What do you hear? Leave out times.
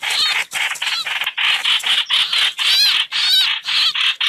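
Bulbul distress calls: a dense, continuous run of rapid, harsh chattering notes, broken by many sharp clicks.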